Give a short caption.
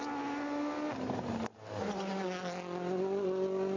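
Rally1 rally cars' turbocharged four-cylinder engines at full throttle on tarmac stages.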